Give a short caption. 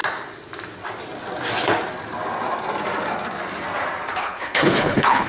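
A chain-reaction contraption of metal beer kegs, keg lids and rails in motion.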